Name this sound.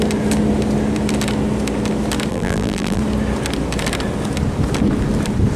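hum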